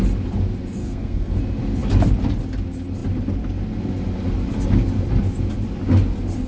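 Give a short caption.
Excavator's diesel engine and hydraulics working under load, heard from inside the cab, with knocks and scrapes from the bucket digging into rocky soil.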